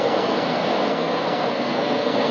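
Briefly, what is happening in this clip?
Class 91 electric locomotive running with a steady, loud machinery drone.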